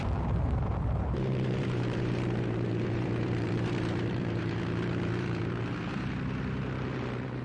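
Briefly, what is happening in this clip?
Propeller aircraft engines droning steadily in flight.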